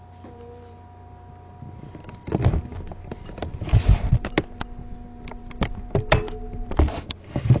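Handling noise: after a quiet start with a faint steady hum, a run of sharp clicks and knocks with a brief rustle begins about two seconds in, with the loudest knock a second or so before the end.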